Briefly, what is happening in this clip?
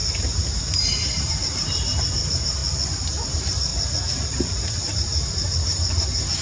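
Steady, high-pitched chorus of insects with a fine pulsing trill, over a low rumble.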